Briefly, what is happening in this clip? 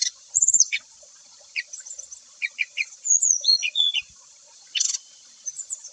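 Brown-chested jungle flycatcher (sikatan rimba dada coklat) singing in full voice.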